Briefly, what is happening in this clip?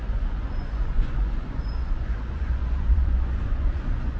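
City street ambience.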